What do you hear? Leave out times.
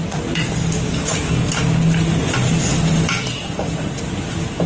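Wooden spatula stirring thick, cooking ragi flour paste in a stainless steel saucepan.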